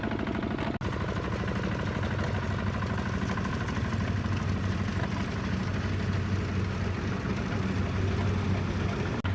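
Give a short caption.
Single-cylinder Kubota ZT140 diesel of a two-wheel walking tractor running steadily with a fast, even chugging beat while it hauls a trailer loaded with rice sacks.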